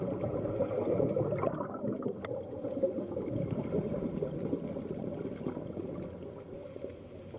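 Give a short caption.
Muffled water rushing and bubbling, recorded underwater by an action camera inside its waterproof case, with almost nothing above the low range.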